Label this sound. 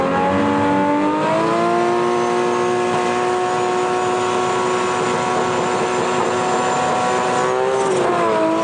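car engine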